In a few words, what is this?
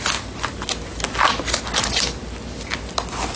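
plastic pouch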